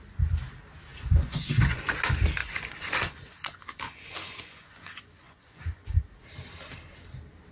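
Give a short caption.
Stampin' Up! Mini Cut & Emboss die-cutting machine being hand-cranked.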